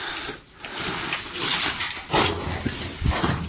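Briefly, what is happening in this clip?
A person's footsteps and hard breathing while walking up a long, sloping tunnel, with irregular short steps and scuffs throughout.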